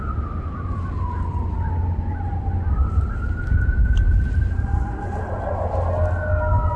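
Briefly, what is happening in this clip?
Fire engine siren wailing: one tone that slowly falls and rises in pitch.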